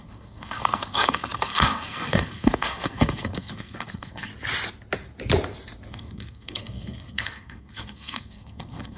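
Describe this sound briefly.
Paper and cardboard Apple Watch packaging being handled and unwrapped: irregular rustling, crinkling and tearing.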